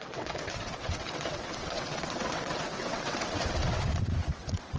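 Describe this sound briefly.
A flock of doves and pigeons cooing, with many quick wing flaps and clatters as birds take off and land.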